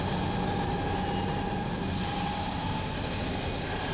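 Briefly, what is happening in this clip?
Industrial wide-belt sanding machine with conveyor feed running steadily: a loud, even rushing noise with a steady hum held under it.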